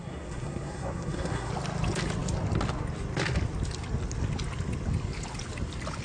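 Water sloshing in a wooden boat's flooded hull as hands sweep through catfish in shallow water, with three sharp splashes near the middle, over a low rumble.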